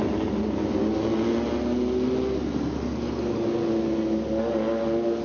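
Racing car engines running hard, several pitches shifting up and down as the cars pass on the circuit.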